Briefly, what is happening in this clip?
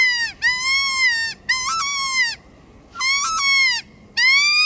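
Predator call blown to lure coyotes, in a series of about a dozen short wails that rise and fall in pitch.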